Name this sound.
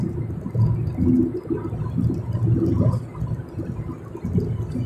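car interior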